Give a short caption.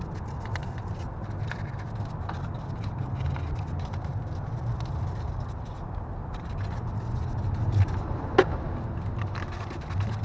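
Hand brush scrubbing and scraping grime off a car engine block, a continuous rough scratching.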